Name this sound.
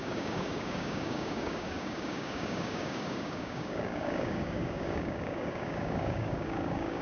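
helicopter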